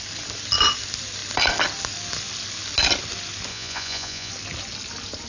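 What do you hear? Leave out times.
Raw white rice being stirred with a wooden spoon through butter and herbs in a hot pot, frying with a faint steady sizzle and the rustle of grains. It is the rice toasting in the fat before the boiling water goes in. Scattered sharp knocks of the spoon against the pot come through.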